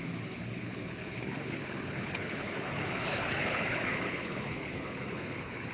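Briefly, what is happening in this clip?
Steady outdoor road noise of passing traffic and wind, with a low engine hum that fades out early on.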